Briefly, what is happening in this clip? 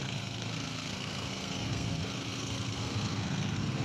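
Engine running steadily at idle, a constant low hum with a hiss above it.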